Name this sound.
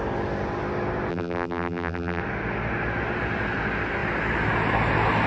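traffic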